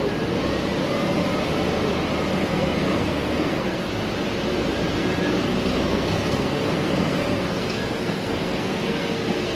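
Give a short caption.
City transit bus heard from inside the passenger cabin: the engine and road noise of the bus underway.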